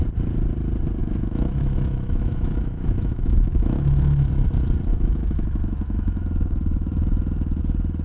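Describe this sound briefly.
1987 Honda XL250R's air-cooled single-cylinder four-stroke engine, with a custom exhaust and cone air filters, heard on board while riding slowly.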